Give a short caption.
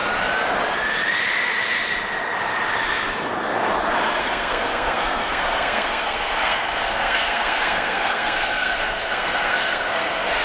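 Lockheed Martin F-35B's single F135 turbofan running at taxi power: a loud, steady jet roar with high whining tones.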